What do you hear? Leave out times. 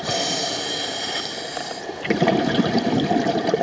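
A scuba diver breathing through a regulator underwater, about six breaths: each is a short hiss on the inhale.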